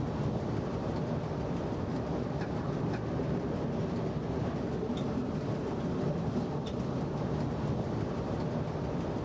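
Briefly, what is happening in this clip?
Inside the driver's cab of an SNCF Z 5300 electric multiple unit running at speed: a steady rumble of wheels on rail and running gear, with occasional light clicks.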